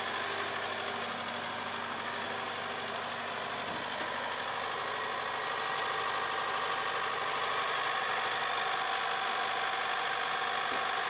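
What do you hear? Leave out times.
Kubota ER470 combine harvester's diesel engine running steadily, its header clogged with lodged rice stalks.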